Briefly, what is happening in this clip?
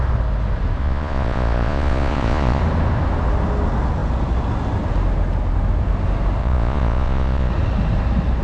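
A car driving on the road: a low engine hum under steady tyre and road noise.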